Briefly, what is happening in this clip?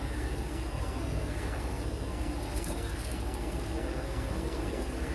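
Stuffed dough balls deep-frying in hot oil in a pan: a steady sizzle over a constant low rumble.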